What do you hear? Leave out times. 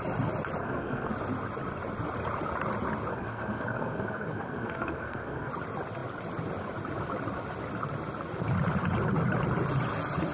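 Muffled underwater noise heard through a camera housing, with a scuba diver's regulator breathing.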